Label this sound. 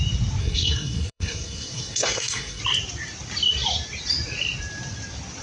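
bird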